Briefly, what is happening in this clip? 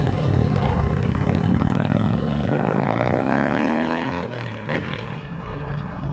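A line of cars, Jeeps and pickup trucks driving past one after another, engines running and tyres on the road, the engine notes rising and falling as each vehicle passes.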